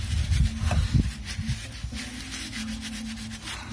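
Rag rubbing and wiping oil off the fittings of a Velvet Drive marine transmission, with rough scrubbing strokes strongest in the first second and a half and lighter rubbing after. A faint steady low hum runs underneath.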